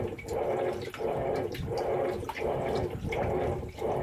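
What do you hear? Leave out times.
Whirlpool Cabrio top-load washing machine in its wash cycle, churning clothes in deep water.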